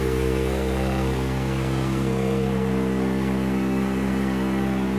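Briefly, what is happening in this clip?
2014 Kawasaki Ninja ZX-6R 636's inline-four engine with a Two Brothers Silver Series exhaust, idling steadily.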